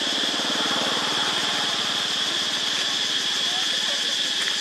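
A small motorbike engine running past, its sound fading out after about three seconds, over a constant high-pitched drone.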